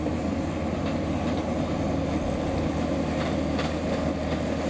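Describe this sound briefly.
Launceston heritage tram No. 29 running along its track: a steady mechanical hum with scattered wheel clicks on the rails, growing slightly louder as it approaches.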